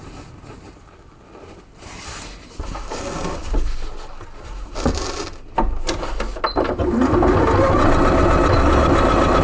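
Electric sewing machine stitching through a padded, quilted fabric panel. It starts about five and a half seconds in and runs steadily for about five seconds, tacking a pocket corner down with back stitching to reinforce it. Before that there is soft rustling as the fabric is moved into place.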